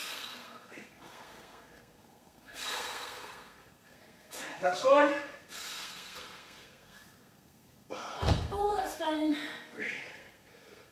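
Hard breathing of people lifting dumbbells, with noisy exhales about every three seconds and two short strained voiced grunts, the louder one about five seconds in. A low thud comes about eight seconds in, along with the second grunt.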